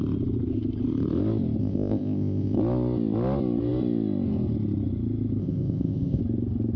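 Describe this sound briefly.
M2R pit bike's engine heard from on board, revving up and down over and over as it is ridden over rough ground, with clattering from the bike.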